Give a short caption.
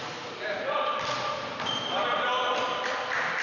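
Voices calling out across a large, echoing gym while a basketball bounces on the wooden court during play.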